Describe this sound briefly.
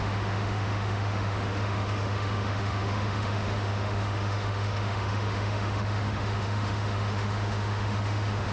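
International 1256's turbocharged diesel six running steadily while it drives a New Holland flail tank spreader flinging manure.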